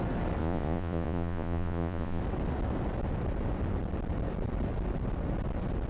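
Heavy wind buffeting on a helmet-mounted microphone at road speed, over the running inline-four engine of a 2013 Honda CBR1000RR Fireblade, steady and loud throughout.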